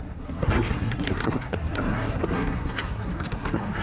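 Wind buffeting the microphone of a camera worn up in a palm tree, with close rustling of palm fronds and a few sharp knocks, around one and two seconds in, as the climber moves among them.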